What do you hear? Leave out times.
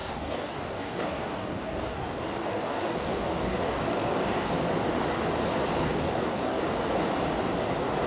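An R188 subway train on the 7 line pulling into an underground station.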